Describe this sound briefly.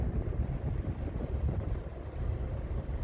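Storm-force wind buffeting the microphone on a ship's open deck: a heavy, uneven rumble with a rushing hiss over it.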